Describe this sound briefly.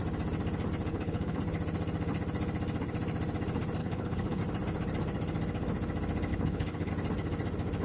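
Engine of a motorized outrigger boat (pumpboat) running steadily under way, its pitch even throughout.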